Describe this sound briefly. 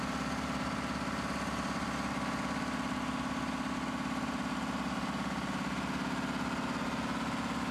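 Antique fire truck's engine running steadily at pumping speed, driving its fire pump to draft water from a pond and feed a monitor nozzle.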